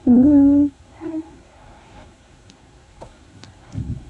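A woman humming a short closed-mouth "mm" for about half a second, then a fainter, briefer hum.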